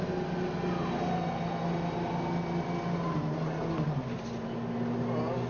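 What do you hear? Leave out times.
Detroit Diesel 6V92 two-stroke V6 diesel of a 1991 Orion I bus heard from inside the passenger cabin, running with a steady drone for most of the stretch.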